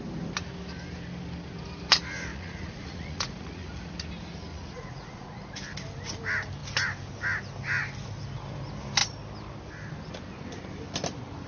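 Sharp clicks and taps of metal tent poles being handled and fitted into the tent, with a few short bird calls in the middle and a steady low hum underneath.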